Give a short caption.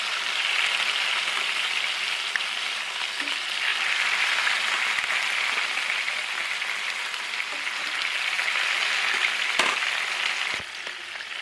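Hilsa fish steaks sizzling loudly as they fry in hot oil in a frying pan.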